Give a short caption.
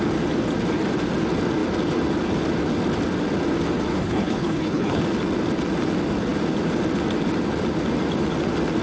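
Steady, loud jet-engine and cabin noise from inside a Boeing 737-800 taxiing on the ground, its CFM56-7B engines at low thrust.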